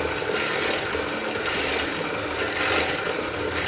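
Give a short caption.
Bench drill press running steadily, its modified twist bit drilling a row of shallow holes in a wooden board.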